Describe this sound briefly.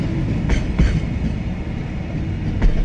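Container freight train hauled by a JR Freight EF210 electric locomotive passing at speed.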